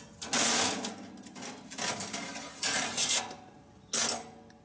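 Metal cooking grate of a charcoal grill being lifted off and handled, rattling and clanking against the grill body. There are loud scraping clatters about half a second in and again near the end, with sharper knocks in between.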